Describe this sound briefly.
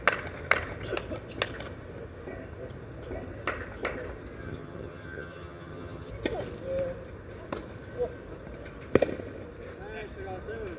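Tennis balls struck by rackets and bouncing on a clay court.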